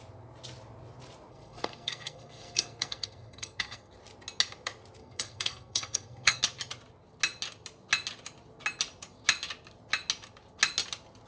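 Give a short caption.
Sharp metallic clicking and clinking of a 14 mm wrench on the head bolts of a high-pressure piston pump as the bolts are tightened.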